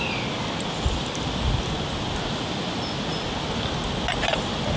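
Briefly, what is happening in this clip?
A metal lid set onto a metal camping pot.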